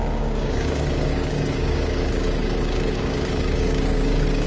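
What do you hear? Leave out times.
Two-stage snowblower's petrol engine running steadily under load as it cuts through deep snow and throws it from the chute.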